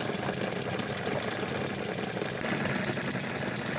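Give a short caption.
Eachine ET1 single-cylinder model hit-and-miss engine, fuelled with unleaded petrol and a drop of two-stroke oil, running steadily with a fast, even ticking rhythm.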